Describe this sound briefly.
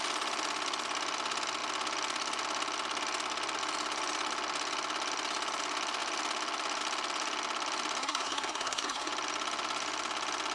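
Film projector running: a steady mechanical whirr with a constant high whine in it, unchanging throughout.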